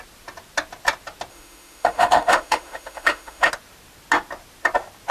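Light, irregular clicks and taps of hand work, a pen being used to draw a marking line. They come in a quick cluster about two seconds in, then a few more scattered near the end.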